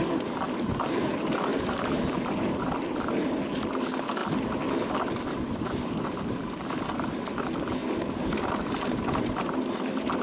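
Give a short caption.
Mountain bike being ridden over rough dirt and gravel: a steady crackling rumble of tyres and rattling bike parts, with a few sharp knocks from bumps.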